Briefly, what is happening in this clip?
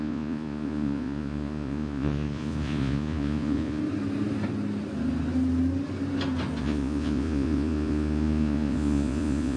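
Wheel loader's diesel engine running under load, its pitch rising and falling as the machine drives into a straw bedding pack and lifts a fork load, with a couple of brief clanks along the way.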